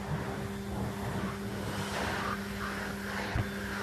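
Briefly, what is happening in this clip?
Numatic Henry HVR200 vacuum cleaner running, most likely on high power, with a steady motor hum over the rush of air, the suction noise swelling and easing as the older-style Numatic floor tool is pushed over carpet.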